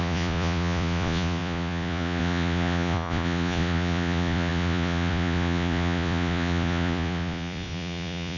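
River water running past, a steady rushing noise, with a sharp click about three and a half seconds in; the rush drops a little near the end.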